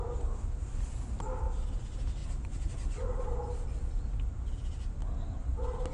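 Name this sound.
animal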